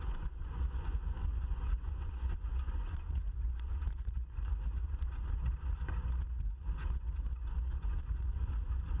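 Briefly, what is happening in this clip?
Steady low wind rumble on a bike-mounted GoPro Hero 3 Black's microphone while riding, over the noise of road traffic.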